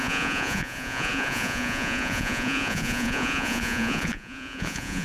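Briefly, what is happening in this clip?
Kawasaki jet ski engine running at a steady cruise under a haze of water and wind noise, with a few short knocks.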